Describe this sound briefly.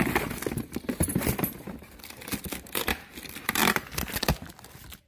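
A cardboard box and its packaging being torn open and rummaged through by hand.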